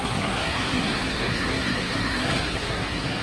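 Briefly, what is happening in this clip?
Rice combine harvester running steadily, a continuous machine noise with a low engine hum underneath.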